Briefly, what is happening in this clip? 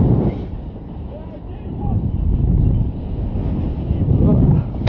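Wind buffeting the camera's microphone during a rope jump's freefall and swing.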